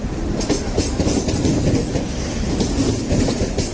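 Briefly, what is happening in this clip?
Central Railway retrofitted EMU electric suburban train running past close by: a steady rumble of the coaches with rapid, irregular wheel clatter over the rail joints.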